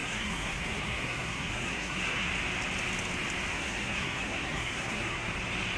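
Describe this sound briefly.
Inclined belt conveyor running steadily in a cement warehouse: a constant machine hum under an even rushing noise.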